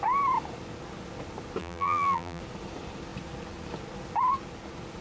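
A month-old kitten mewing three times, short high mews about two seconds apart, each rising and then dipping slightly.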